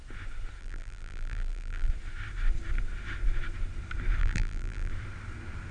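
Wind buffeting the camera microphone as a low rumble, with the repeated swish of cross-country skis gliding in a groomed snow track. One sharp click about four and a half seconds in.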